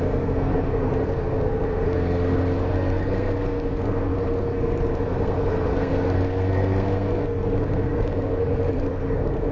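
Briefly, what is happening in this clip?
1984 Suzuki GSX-R400's inline-four engine running steadily while the bike is ridden, its pitch rising and falling gently with the throttle, under a constant rush of wind and road noise.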